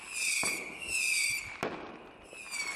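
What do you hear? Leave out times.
Fireworks going off.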